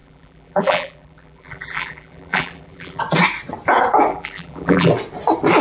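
Pomeranian rubbing herself dry on a blanket: blanket rustling mixed with a run of short dog vocal sounds. It is silent at first, with one burst about half a second in, then coming thick and fast from about two seconds in.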